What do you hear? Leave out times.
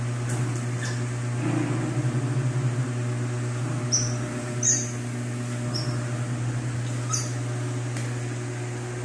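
A steady low electrical hum under puppies playing on a hard floor: faint clicks and scuffling early on.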